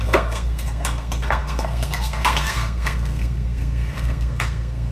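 Cardboard box and plastic wrapping of an Impress press-on nail kit being handled and opened: irregular crinkles and small clicks, the clearest about half a second, a half, one and a half, two and a half and four and a half seconds in.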